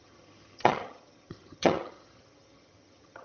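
Two sharp knocks about a second apart, with a couple of fainter taps, as objects are set down on a wooden kitchen cutting board and counter while raw lamb shanks are readied for oiling.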